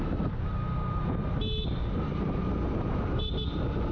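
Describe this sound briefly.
Hero Glamour 125 cc single-cylinder motorcycle running at road speed, heard from the rider's seat, with about eight short, sharp sounds in the first two-thirds.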